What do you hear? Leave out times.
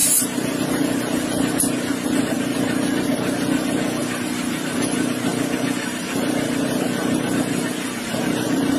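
Engine running steadily with a low, even drone.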